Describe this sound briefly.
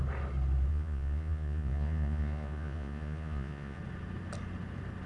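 Toyota Land Cruiser HZJ78 troopy's 1HZ inline-six diesel engine running as the truck drives along a dirt road, with a low rumble.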